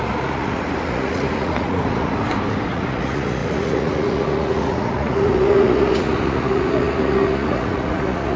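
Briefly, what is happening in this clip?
Street traffic noise.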